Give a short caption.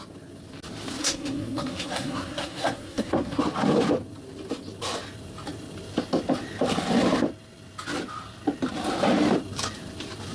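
OSB boards being handled and fitted together into a box on a workbench: irregular wooden knocks, clatter and scraping of board against board.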